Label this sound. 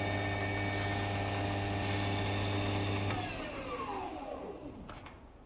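lathe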